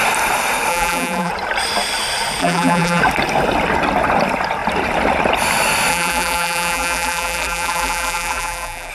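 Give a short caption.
Scuba breathing heard underwater through a camera housing.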